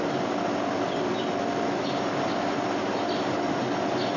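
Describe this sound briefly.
Steady background hum of room tone, made of several even tones, with a few faint light ticks scattered through it.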